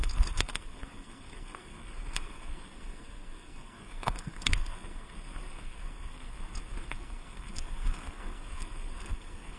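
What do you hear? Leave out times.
Fuji hardtail mountain bike rolling fast down a dirt singletrack.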